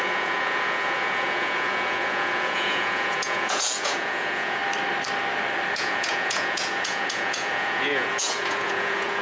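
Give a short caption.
A metal tool tapping wire binding onto a fire hose over its coupling.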